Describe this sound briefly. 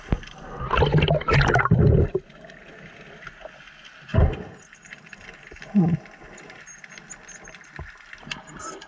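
Underwater sound of a scuba diver breathing: several long bursts of exhaled bubbles rumbling and gurgling, separated by quieter stretches, with a few short knocks.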